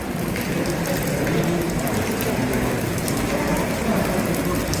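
Outdoor crowd ambience: distant chatter of many visitors in a stone courtyard, with scattered patter of light rain.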